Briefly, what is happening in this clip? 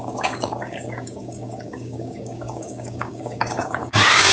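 Pot of oxtail stewing in browning sauce: scattered small pops and crackles of the simmering liquid as a wooden spoon stirs, over a low steady hum.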